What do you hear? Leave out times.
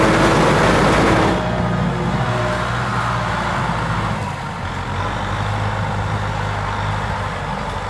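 Kubota M6040SU tractor's diesel engine running steadily as it pulls a loaded trailer through deep mud.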